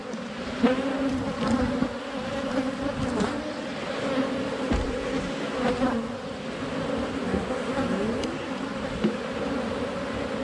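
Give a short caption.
Honeybees buzzing steadily around an open hive, a dense drone of many bees.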